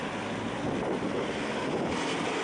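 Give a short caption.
Rubbish truck working.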